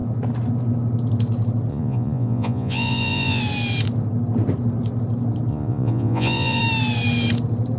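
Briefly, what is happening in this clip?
Small cordless power driver running screws into an RC crawler's wheel hub.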